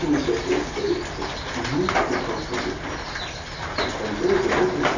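A dove cooing: a run of low coos, then a pause of a few seconds, and the coos start again near the end.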